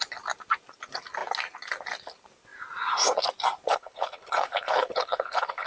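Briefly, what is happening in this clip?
A person chewing close to the microphone while eating malatang noodles and fish tofu: a dense run of small wet mouth clicks, broken by a few louder, crunchier bites.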